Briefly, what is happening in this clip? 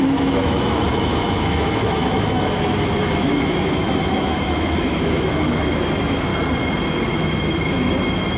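Kawasaki–CRRC Qingdao Sifang C151B metro train departing: steady electric traction whine over wheel and running noise.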